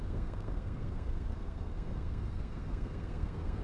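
Harley-Davidson Street Bob's Milwaukee-Eight 114 V-twin engine running steadily at cruising speed, a low, even rumble mixed with road and wind noise.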